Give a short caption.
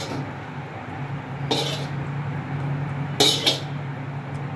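A metal ladle scraping and clinking against a wok as gravy is scooped out, about five short scrapes spread apart, over a steady low hum.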